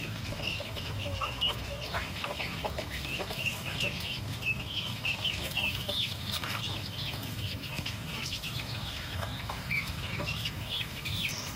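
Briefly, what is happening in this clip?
A brood of chicks peeping constantly in quick, high chirps, with a hen clucking now and then, over a steady low hum.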